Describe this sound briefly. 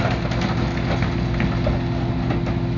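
A heavy scrapyard grapple machine's diesel engine runs steadily, with a few sharp metal clanks.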